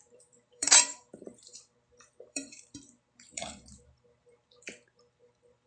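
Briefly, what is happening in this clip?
Metal fork clinking and scraping against a plate while twirling and lifting spaghetti, in scattered short strokes with pauses between.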